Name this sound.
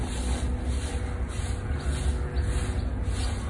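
broom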